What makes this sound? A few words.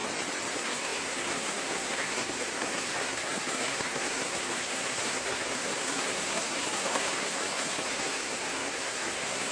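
water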